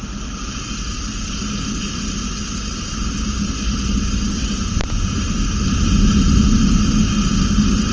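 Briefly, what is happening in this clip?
Thunderstorm noise on the nest-box microphone.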